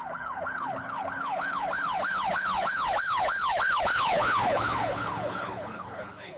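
Emergency vehicle siren in a fast yelp, about three sweeps a second, swelling louder to a peak about four seconds in, then dropping in pitch and fading as it passes by.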